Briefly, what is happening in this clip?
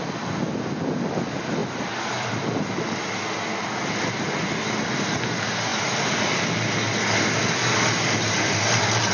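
1964 Dodge 330's 440 cubic-inch big-block V8 running at low speed, the car moving slowly close by. The engine's deep, steady note grows gradually louder as the car comes near.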